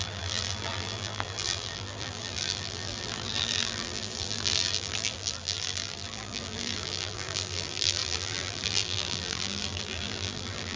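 Outdoor site noise: a steady low engine-like hum under a rushing hiss, with scattered knocks and crunches.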